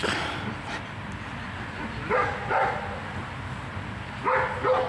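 A dog barking: short, sharp barks, mostly in pairs.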